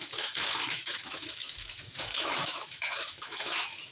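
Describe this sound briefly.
Plastic food packaging being opened and handled, crinkling and rustling in irregular bursts.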